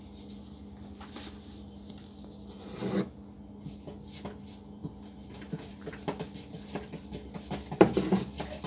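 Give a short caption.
Stainless steel mixing bowl in a steel sink knocking and scraping irregularly as bread dough is mixed in it by hand.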